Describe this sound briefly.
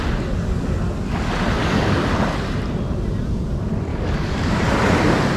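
Waves breaking on the shore.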